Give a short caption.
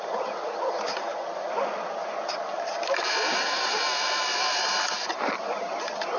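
Lens zoom motor of a superzoom camera whirring in two runs.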